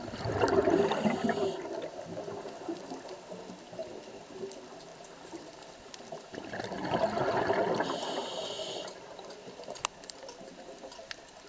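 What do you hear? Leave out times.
Scuba diver breathing through a regulator, recorded underwater.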